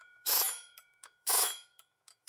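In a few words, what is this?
air ratchet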